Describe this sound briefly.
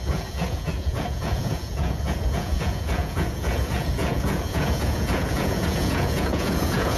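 GWR Grange class 4-6-0 steam locomotive No. 6880 'Betton Grange' working a train toward and past the listener: rhythmic exhaust beats with steam hiss and wheels on the rails, growing steadily louder as it draws near.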